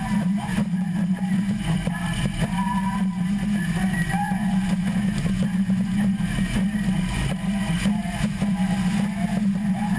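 Harley-Davidson V-twin motorcycle engines idling with a loud, steady low rumble.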